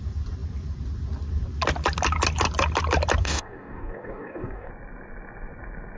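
A fork beating eggs in a bowl: a quick run of about ten sharp clicks, roughly six a second, lasting about a second and a half.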